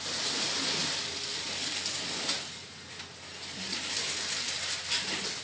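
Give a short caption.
Excavator with a lifting magnet handling scrap iron: a steady engine drone under long spells of rattling and scraping metal.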